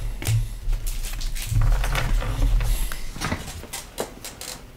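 Trading cards being handled and put down on a table: a few light clicks and taps, with a soft low thud about one and a half seconds in.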